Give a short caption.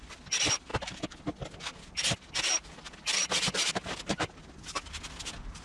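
Workshop handling sounds: an irregular run of short scrapes, rubs and light knocks as plywood panels and a cordless drill are moved about on a table.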